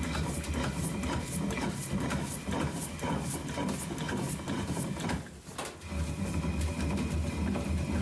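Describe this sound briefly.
Composite baseball bat being turned by hand through the rollers of a heated bat-rolling press, the rollers running with a rhythmic clicking and rubbing.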